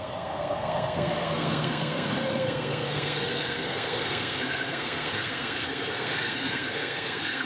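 A DB Class 101 electric locomotive and its Intercity coaches passing at speed. Wheels on rail make a steady rumble and hiss that builds over the first second as the locomotive goes by. A faint hum sinks slightly in pitch during the first few seconds.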